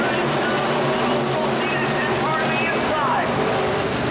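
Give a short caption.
A pack of dirt-track modified race cars running at speed, their V8 engines making a steady wall of noise, with pitch rising and falling as cars pass.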